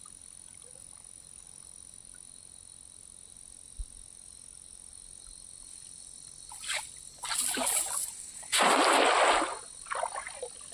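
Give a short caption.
Water splashing and sloshing in bursts during cast-net fishing in a shallow lake.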